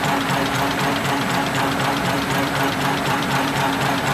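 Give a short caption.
Automatic four-lane napkin tissue folding machine running steadily: a dense, fast mechanical clatter over a steady low hum.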